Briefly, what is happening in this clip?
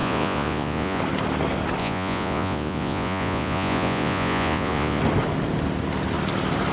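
Small waves washing and breaking on a rocky shore, with wind on the microphone and a steady low hum underneath.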